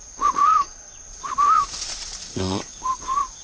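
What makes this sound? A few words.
whistling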